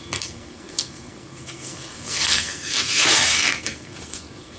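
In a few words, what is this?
hand rolling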